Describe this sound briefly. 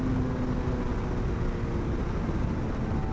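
Suzuki GSX-R1000's inline-four engine heard from onboard at highway speed under heavy wind noise.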